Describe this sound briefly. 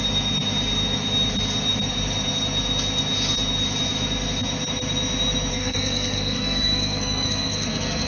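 Indesit front-loading washing machine spinning a towel load at high speed.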